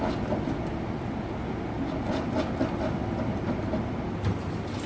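Steady low rumbling of a pot of grapefruit sweet soup cooking on an induction cooktop, with a few faint knocks of wooden chopsticks stirring against the steel pot.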